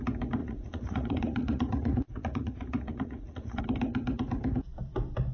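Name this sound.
animal footsteps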